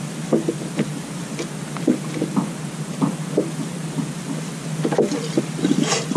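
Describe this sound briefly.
Hard plastic clicks and knocks as the spill-proof spout of a Husqvarna combi fuel can is pressed and shifted against a chainsaw's fuel filler.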